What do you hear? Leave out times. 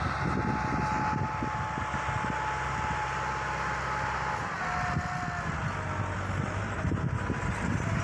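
Massey Ferguson tractor's diesel engine running steadily under load while pulling a disc harrow through dry soil.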